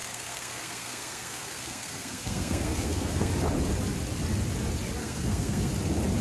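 Heavy tropical rain pouring in a night thunderstorm, a steady hiss. About two and a half seconds in, a loud low rumble of thunder sets in and keeps rolling.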